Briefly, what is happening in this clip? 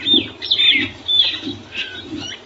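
Small birds chirping faintly and repeatedly, in many short calls.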